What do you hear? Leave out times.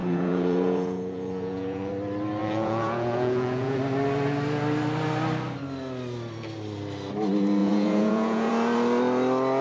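Alfa Romeo 3.0-litre 24-valve V6 of a Lucchini CN4 EVO sports prototype at full throttle, its pitch climbing through the revs with quick upshifts and falling away as the car passes by. Several such passes follow one another, with sudden breaks between them.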